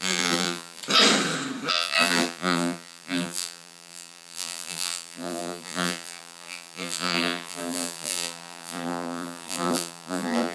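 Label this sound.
puppy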